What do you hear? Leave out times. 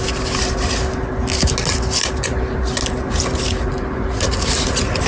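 Rigid plastic toploader card holders clicking and scraping against each other as a stack of trading cards is handled.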